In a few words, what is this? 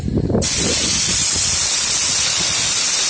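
air blow gun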